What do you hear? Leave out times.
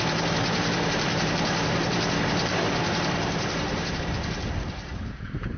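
Tractor and trailed Pöttinger Mex VI forage harvester running steadily, its pickup and chopper taking in a grass swath for silage: a loud, even machinery drone.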